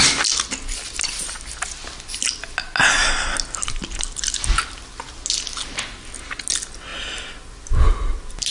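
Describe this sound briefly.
Close-miked chewing of spaghetti, wet mouth sounds picked up on a binaural microphone right at the mouth. Several louder bites stand out now and then.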